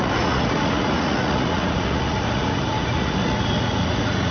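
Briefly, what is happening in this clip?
Madrid Metro train running slowly along the platform: steady rumble of wheels on rail with a low motor hum.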